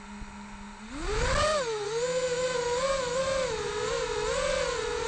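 Brushless motors and propellers of an FPV racing quadcopter (Emax RS2205 motors): a steady armed idle hum for about a second, then a sharp rising whine as the throttle comes up for takeoff, settling into a whine that wavers up and down with the throttle in low flight.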